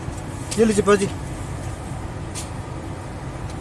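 Steady low rumble of vehicle noise, with a short spoken word or two about a second in.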